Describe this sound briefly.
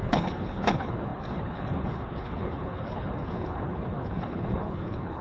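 Wind rushing over the microphone during a bicycle ride, a steady low rumble.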